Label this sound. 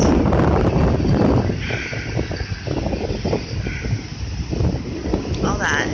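wind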